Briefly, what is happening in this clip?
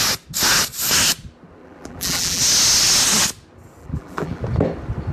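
Compressed air hissing from an air chuck in three short bursts.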